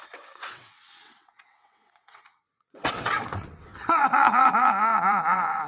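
A sudden heavy metallic clunk and scrape about two and a half seconds in, as the truck's gearbox goes home onto the engine. It is followed by a man's loud, wordless cry with a wavering pitch, held for about two seconds.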